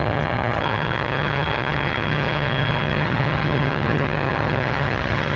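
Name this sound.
diesel locomotive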